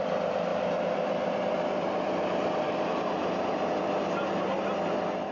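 Lamborghini Aventador LP720-4 Anniversario Roadster's V12 idling steadily, fading out at the very end.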